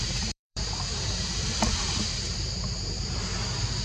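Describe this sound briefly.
Steady chorus of forest insects buzzing in two high bands over a low rumble, with a couple of faint ticks.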